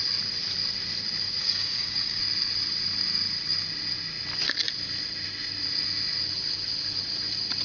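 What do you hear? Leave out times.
Steady low hum with a constant high-pitched whine over it, broken by a few sharp clicks.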